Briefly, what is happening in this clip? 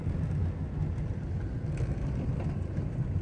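A vehicle driving along an unpaved dirt road: a steady low rumble of engine and tyres.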